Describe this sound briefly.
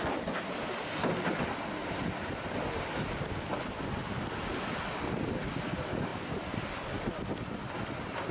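Wind blowing on the microphone over rough, choppy sea, with waves breaking and a sailboat's bow wash churning through the water.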